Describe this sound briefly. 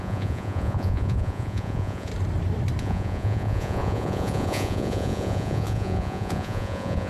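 Resort buggy riding along a road: a low rumble from the cart and its tyres.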